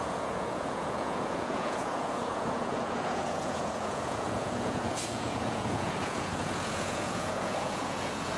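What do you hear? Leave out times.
Steady road traffic noise as cars and a truck pass on a highway, a continuous rushing sound with no pauses.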